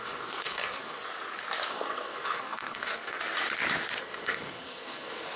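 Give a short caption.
Puppies chewing a paper card on a toy car: the paper crinkles in faint, irregular small crackles.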